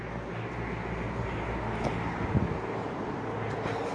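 Steady outdoor background noise, a low hum under an even hiss, with a couple of faint knocks about two seconds in and again shortly after.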